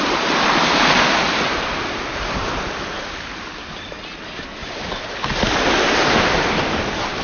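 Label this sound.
waves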